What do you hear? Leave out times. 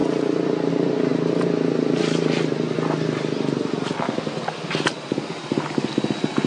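A motor vehicle engine running steadily.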